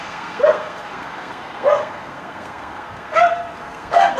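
A dog barking: five short barks spread over about four seconds, the last two in quick succession, over steady outdoor background noise.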